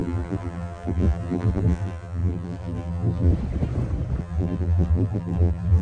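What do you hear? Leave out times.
Wind buffeting the microphone on a sailboat under way: a steady low rumble broken by irregular thumps.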